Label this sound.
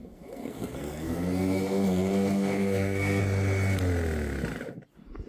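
lawn mower motor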